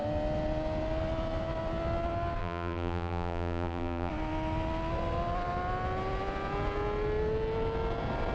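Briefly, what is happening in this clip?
A performance engine held at high revs under hard running, its pitch drifting slowly up and down, over a steady rush of wind.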